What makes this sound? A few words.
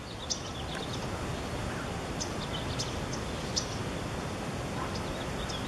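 honey bee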